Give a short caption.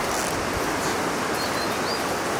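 Steady rushing outdoor background noise.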